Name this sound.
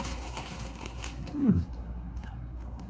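chewing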